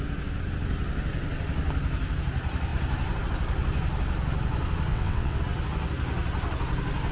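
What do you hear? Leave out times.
An engine idling.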